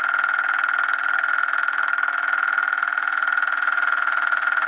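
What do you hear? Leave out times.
A steady mechanical whir with a high, unchanging whine and hiss, with no change or separate events.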